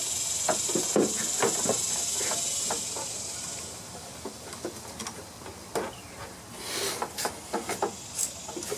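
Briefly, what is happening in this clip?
Scattered small clicks and knocks of hose-clamp pliers, a spring clamp and a rubber fuel hose being worked onto a lawn mower's fuel shutoff valve.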